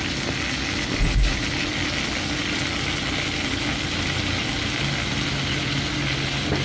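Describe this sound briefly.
Marinated meat sizzling as it fries in a pan: a steady hiss.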